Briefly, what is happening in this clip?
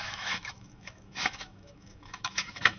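Packaging being handled: a foil-backed plastic blister pack of capsules, a paper leaflet and a cardboard box rustling and crinkling, with sharp clicks and snaps. It begins with a single click.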